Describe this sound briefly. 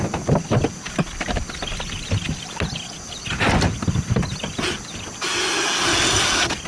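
Timber planks being handled and fixed to a wall frame on a plank floor: irregular wooden knocks and thuds, some sharp and loud.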